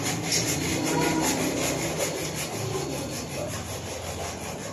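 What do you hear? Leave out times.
Electrical cable rubbing and scraping as it is pulled and worked through a ceiling frame.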